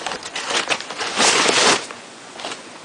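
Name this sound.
packaging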